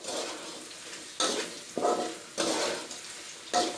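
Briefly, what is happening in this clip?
A metal spatula scrapes and knocks against a steel wok while stirring pieces of pork belly in a thick caramelised sugar glaze, with a faint sizzle underneath.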